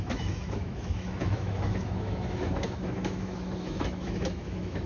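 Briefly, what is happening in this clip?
Loaded freight cars rolling past close by: steel wheels clacking over rail joints in a steady run of sharp clicks.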